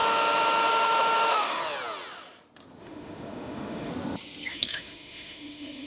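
Philips electric hand mixer whisking eggs and sugar, running at a steady whine, then switched off about a second in, its pitch falling as the beaters spin down. A short clink of glass follows about four seconds in.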